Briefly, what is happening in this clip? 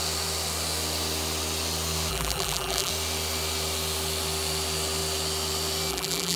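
Long-throw dual-action polisher with a foam pad running against a car's painted door panel.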